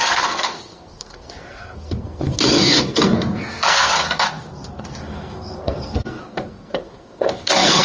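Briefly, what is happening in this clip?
Cordless drill driving screws into the timber stair treads and risers: several short bursts of the motor whining as each screw is run in, with pauses between.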